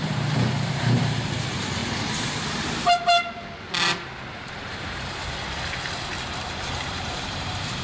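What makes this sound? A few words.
truck horn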